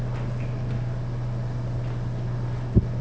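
Steady low hum of room tone, with one brief low thump about two and a half seconds in.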